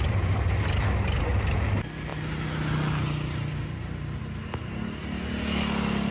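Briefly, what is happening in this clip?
Diesel engines of a JCB 3DX backhoe loader and a Sonalika tractor running, the pitch stepping up and down as the engines are revved and eased.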